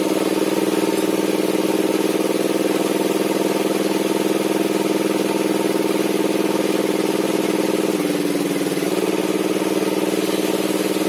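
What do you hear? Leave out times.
Homemade sawmill table saw running steadily.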